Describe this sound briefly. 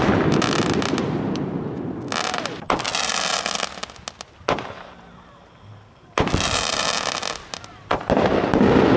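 Consumer aerial fireworks going off: about a dozen sharp bangs as shells and rockets launch and burst overhead. Between them run several long hissing whooshes of sparking rockets climbing.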